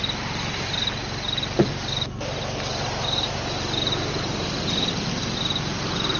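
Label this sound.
insect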